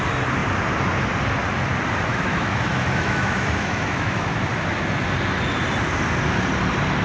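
Steady road traffic noise from cars passing on a busy multi-lane road, a continuous wash with no single vehicle standing out.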